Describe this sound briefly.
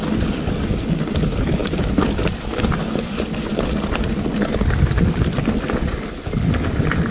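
Wind rumbling on a chest-mounted action camera's microphone during a mountain bike ride, with frequent short rattles and clicks from the bike on rough trail.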